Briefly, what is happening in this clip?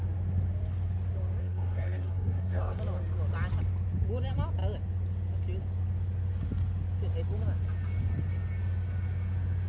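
An engine, the kind that drives a water pump, running at a steady, unchanging low drone throughout, with men's voices calling faintly over it.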